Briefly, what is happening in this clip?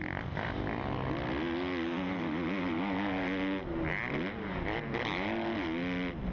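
Motocross bike engine heard from the rider's helmet camera, revving up and falling away over and over as the throttle is opened and chopped around the track, with wind rushing over the microphone.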